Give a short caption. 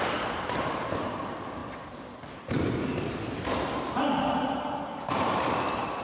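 Badminton rally.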